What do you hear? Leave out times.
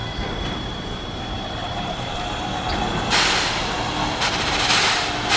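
8620-class steam locomotive standing on a turntable, letting off steam.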